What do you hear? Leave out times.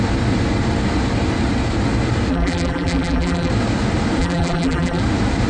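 Car driving slowly on a snow-covered street, heard from inside the cabin.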